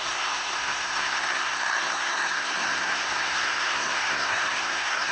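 Milwaukee angle grinder with a thin cutoff wheel cutting into a rusted cast-iron brake drum: a steady whine with the hiss of the wheel biting metal. It is slicing a section out of the drum to get at a brake adjuster star that is rusted solid.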